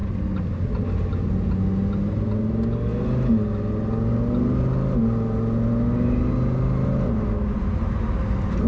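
Lamborghini Huracán STO's V10 engine running under way in third gear, heard from inside the cabin, with road and tyre noise beneath it. The engine note holds fairly steady, shifting slightly in pitch a few times.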